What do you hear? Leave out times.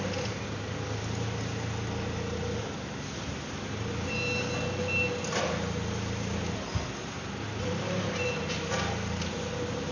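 Forklift engine running.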